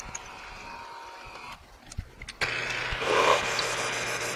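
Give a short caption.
Milling machine spindle running a drill bit through a metal block.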